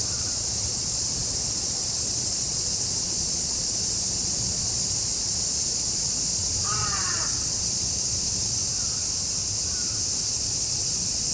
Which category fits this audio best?
Soundscapes > Urban